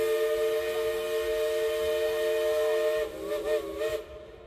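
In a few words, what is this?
steam whistle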